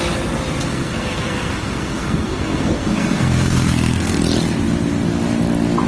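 Passing street traffic: motorbike and car engines running close by, loudest about three seconds in, with one engine dropping in pitch as it goes past near the end.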